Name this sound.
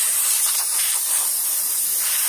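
spray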